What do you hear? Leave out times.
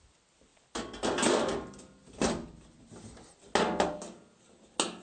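Top lid of a tumble dryer being set down on the dryer's sheet-metal cabinet and pushed into place: a series of knocks, clatters and scrapes.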